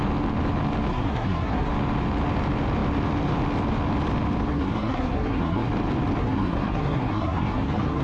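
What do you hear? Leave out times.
Motorcycle engine accelerating up through the gears.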